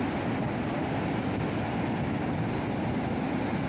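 A river in flood, thick with mud, rushing past steadily and loudly.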